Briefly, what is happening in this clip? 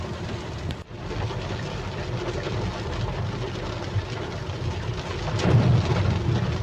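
Heavy rain falling on a moving car, heard from inside the cabin, mixed with a steady low rumble of engine and tyres on the wet road.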